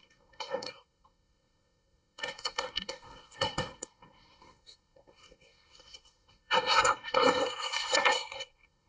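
Small craft supplies being handled: clicks and light rattling as a paintbrush is picked out and objects are moved about on the table. It comes in three short spells, the last and loudest about six and a half to eight and a half seconds in, ending in a sharp click.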